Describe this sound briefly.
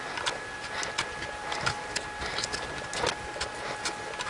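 Irregular sharp snips and cracks of side cutters biting chunks off a hard plastic scale-model baler's casing.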